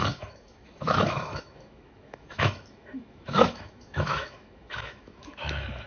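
A dog making a string of short vocal sounds, about seven in six seconds, while it stands on its hind legs begging.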